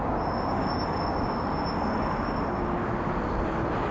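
Steady road traffic noise from a busy main road, an even continuous rumble, with a faint high whine from about half a second in to about three seconds.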